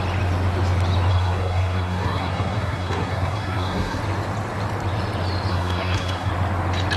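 Steady outdoor rumble and hiss, with small birds chirping faintly a few times; one chirp falls in pitch near the end.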